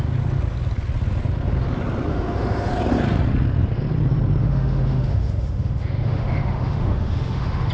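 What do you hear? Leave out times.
Motor scooter riding along a street: a steady low rumble of engine, road and wind noise, with a few brief sharper sounds from passing traffic.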